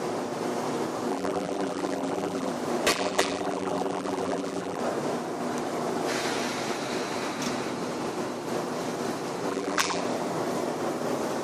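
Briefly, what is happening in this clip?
Steady roar of high-pressure gas burners under large cooking pots, with a few sharp metal clanks, two of them close together.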